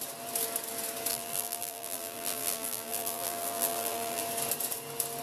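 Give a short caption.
Corded electric leaf vacuum-mulcher running with a steady motor whine, over a constant crackle and ticking of dry leaves being sucked in and shredded.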